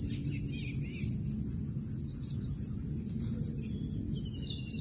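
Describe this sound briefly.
Jungle bush quail calling.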